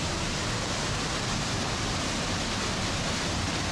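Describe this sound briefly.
Steady rushing of a waterfall pouring into a rock pool.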